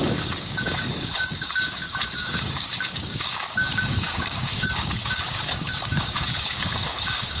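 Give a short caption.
Outdoor sound of a herd of water buffaloes grazing on open grassland. An irregular low rustling and rumbling runs throughout, with short high notes recurring through it.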